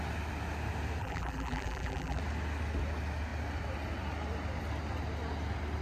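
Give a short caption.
Steady low rumble with an even hiss above it, unchanging throughout.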